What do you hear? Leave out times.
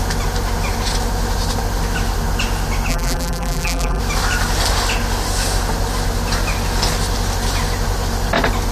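Steady low hum under faint, scattered short high chirps.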